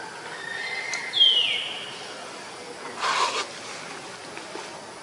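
Outdoor forest ambience with one high whistled animal call that falls in pitch about one and a half seconds in. About three seconds in there is a short scratchy noise.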